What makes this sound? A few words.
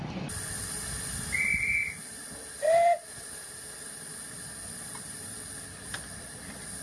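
steam locomotive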